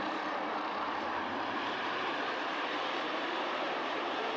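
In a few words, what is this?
race cars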